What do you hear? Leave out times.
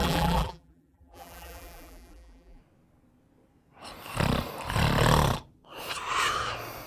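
A man snoring in his sleep.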